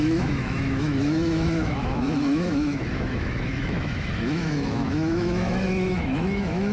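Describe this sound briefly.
1982 Yamaha YZ100's two-stroke single-cylinder engine racing, its revs rising and falling again and again as the rider works the throttle through corners and gear changes.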